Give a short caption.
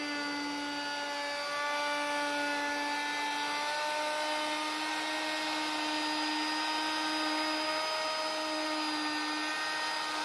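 Electric plunge router running with a steady high whine as its bit rounds over the edge of a teak wooden speargun stock, the pitch wavering slightly as it cuts.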